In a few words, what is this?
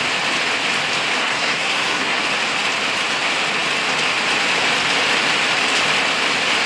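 rain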